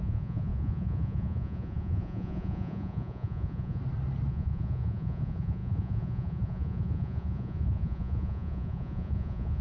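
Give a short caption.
BMC Condor single-deck bus engine heard from inside the passenger saloon while driving.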